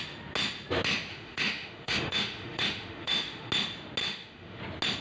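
Claw hammer striking a stainless steel rod on a small block: about eleven sharp metallic blows, roughly two a second, each ringing briefly. The rod is being hammered flat to form a jig lure.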